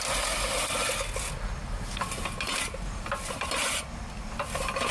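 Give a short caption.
Craftsman Quiet Cut 18-inch manual reel mower being pushed through short grass: the spinning reel blades rasp and swish against the bed knife, with sharp clicks and a couple of brief pauses.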